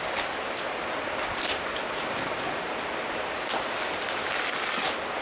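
Cardboard box rustling and scraping as it is opened by hand and a bubble-wrapped package is slid out of it, with light clicks and a longer, louder rustle about four and a half seconds in.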